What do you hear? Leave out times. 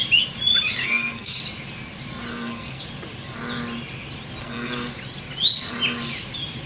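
Birds calling outdoors.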